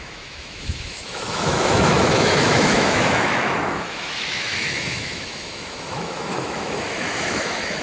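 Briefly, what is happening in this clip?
Small Black Sea waves breaking and washing up a pebble beach.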